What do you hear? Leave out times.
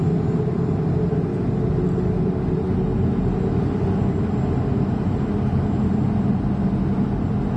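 Cabin noise of a Boeing 737-300 over the wing while it moves slowly along the runway: a steady hum of its CFM56-3 engines and cabin air.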